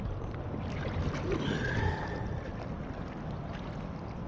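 Double-bladed paddles dipping and pulling through lake water from an inflatable tandem kayak, with light splashing and water noise.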